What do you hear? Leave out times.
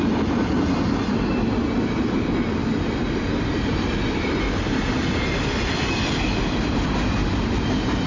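Union Pacific double-stack container train's well cars rolling steadily past at track side: a continuous heavy rumble of steel wheels on rail with clacking over the joints, and faint high wheel squeal now and then.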